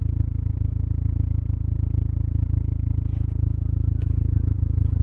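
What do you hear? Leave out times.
1997 Mitsubishi four-cylinder engine idling steadily through a newly installed Cherry Bomb Turbo muffler, its exhaust note a steady low drone.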